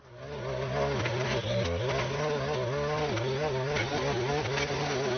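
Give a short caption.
A small engine running with its revs wavering up and down.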